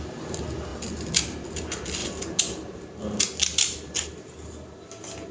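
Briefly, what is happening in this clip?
A small table knife scraping the cream filling out of Oreo biscuit halves, with light clicks and taps of knife and biscuits against a steel plate.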